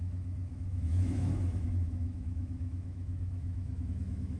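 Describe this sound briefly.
A 1978 Ford Ranchero GT's 400 cubic-inch V8, heard from inside the cab, is started. A brief steady tone sounds first.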